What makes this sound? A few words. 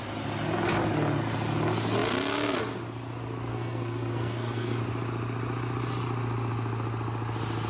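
truck engine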